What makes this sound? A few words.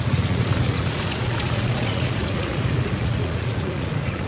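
vehicle engine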